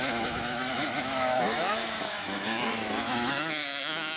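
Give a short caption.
Youth motocross dirt-bike engines revving, the pitch rising and falling again and again as riders open and close the throttle through turns and jumps.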